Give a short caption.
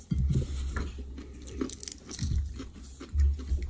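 A person chewing food close to the microphone, with crisp, crunching bites and a few dull thuds.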